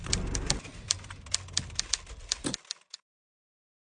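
Rapid typing on a computer keyboard: a quick, uneven run of key clicks over a low rumble. It stops about three seconds in.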